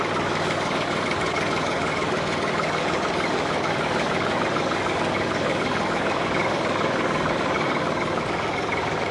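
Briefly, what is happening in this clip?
Tractor engine running steadily at an even idle-like pace, a recorded engine sound laid over the pictures rather than coming from the toy itself.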